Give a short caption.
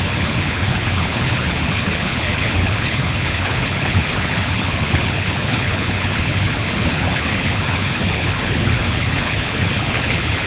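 Steady hiss-like background noise with a low rumble underneath, even throughout with no distinct events.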